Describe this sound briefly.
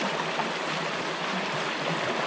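Shallow creek running over rocks in a riffle: a steady rush of water.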